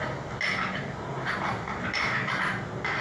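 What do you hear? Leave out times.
A spoon clinking and scraping against a glass bowl while stirring a thick cornflour-and-shampoo paste. The clicks are irregular.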